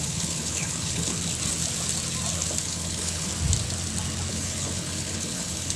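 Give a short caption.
Skewered squid sizzling on a charcoal grill, a steady hiss with a few sharp clicks.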